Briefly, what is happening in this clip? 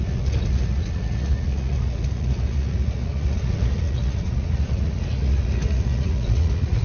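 Tour bus driving, heard from inside the cabin: a steady low rumble of engine and road noise, with a few brief knocks and rattles along the way.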